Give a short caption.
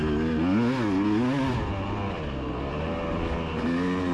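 Dirt bike engine revving up and down as the throttle is worked, its pitch rising and falling several times over a constant low rumble.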